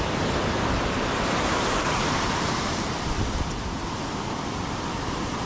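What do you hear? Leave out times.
Ocean surf breaking and washing on a steep beach, a steady rush of waves with wind on the microphone.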